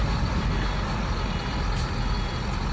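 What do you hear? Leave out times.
Heavy diesel engines of a bulldozer and dump truck running steadily at work.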